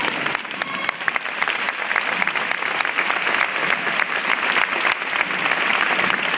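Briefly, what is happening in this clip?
A large crowd applauding, dense and steady clapping that breaks out just as the procession band's march ends.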